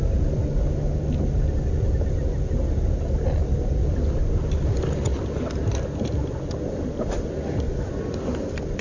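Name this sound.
rumble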